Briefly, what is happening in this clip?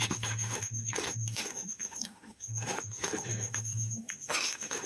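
Crackles and taps of crisp fried snacks being handled on a steel plate, with a few sharp clicks spread through, over a steady faint hum.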